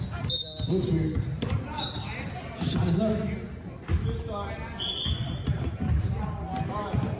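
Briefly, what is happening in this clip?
Basketball bouncing on a hardwood gym floor during a game, with repeated sharp knocks, under a steady hubbub of players' and spectators' voices echoing in a large gym.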